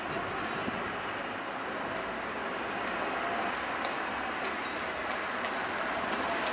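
Steady background din, an even hiss strongest in the middle range, with a few faint ticks about halfway through.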